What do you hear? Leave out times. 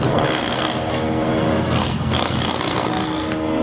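A motor-driven tool running in spells over constant rough noise: its pitch rises briefly, holds steady, and drops away several times.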